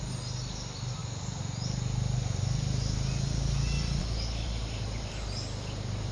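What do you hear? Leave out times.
Forest ambience with faint insect and bird chirps over a low steady rumble.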